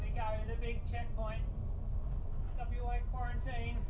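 Steady low rumble of engine and road noise inside a moving bus, with a voice talking indistinctly over it in two short stretches.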